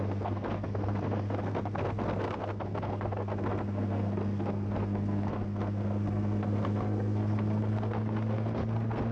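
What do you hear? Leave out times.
Exocet open-cockpit car's engine running hard on track, with heavy wind buffeting on the microphone.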